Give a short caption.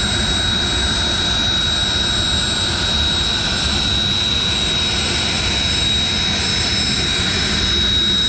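Jet trainer's turbofan engines running steadily: a continuous high whine over a low rumble.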